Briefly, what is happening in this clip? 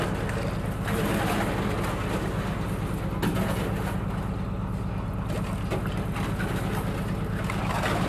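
A narrowboat's engine running steadily while thin ice crunches and crackles irregularly against the hull as the boat breaks through it, with a few louder cracks.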